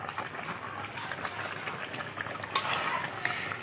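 Beef braising in its own released juices in a large aluminium karai over a wood-fired clay stove: a steady sizzle, with a couple of faint knocks of the spatula against the pan.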